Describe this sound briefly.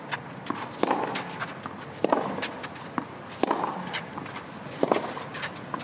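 Tennis ball struck back and forth with racquets in a long baseline rally on a clay court.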